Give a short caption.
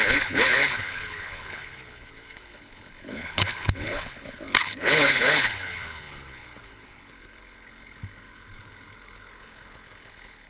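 KTM 300 two-stroke dirt bike engine revving up and down as the bike is ridden over rough trail, with knocks and rattles from the bike over rocks and roots.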